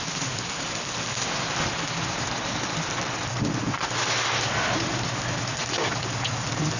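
Crackling of a wood fire in a camp stove with a simmering stew, a steady patter broken by scattered sharp clicks and pops, and a brief rustling burst about three and a half seconds in.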